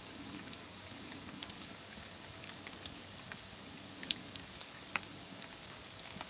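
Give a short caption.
Wood campfire crackling, with scattered sharp pops.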